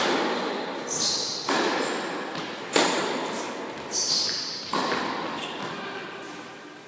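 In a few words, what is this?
tennis ball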